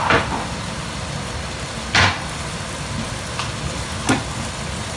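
Four short, sharp knocks and clunks of kitchen handling, the loudest about one and a half seconds in, over a steady low hum.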